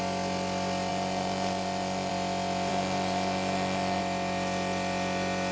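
ABAC 2HP direct-drive piston air compressor running steadily under power, a loud, piercing, unchanging drone of motor and pump with hiss.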